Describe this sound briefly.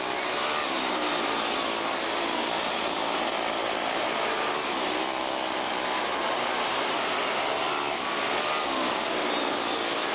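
Several quarter midget race cars' small engines running hard on a dirt oval, their pitch rising and falling again and again as the cars pass and go through the turns.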